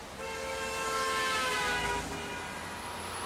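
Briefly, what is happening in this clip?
Highway traffic going by.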